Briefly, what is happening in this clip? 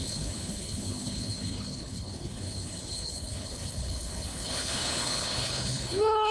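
Small electric collective-pitch RC helicopter in flight: a steady high whine from its motor and rotors, wavering slightly in pitch.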